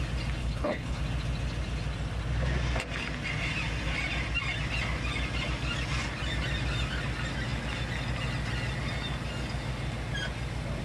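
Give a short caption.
The 1997 Ford F350's 5.8-litre V8 gas engine idling steadily.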